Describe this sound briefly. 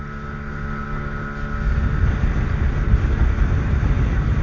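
Small boat's motor running under way, with wind and water noise on the microphone.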